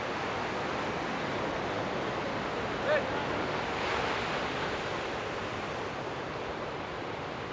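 Steady rush of ocean waves breaking on a reef, an even wash of noise. About three seconds in comes one short, pitched call.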